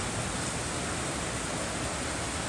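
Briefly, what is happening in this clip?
Heavy tropical rain pouring steadily over the city, a dense, even hiss with no let-up.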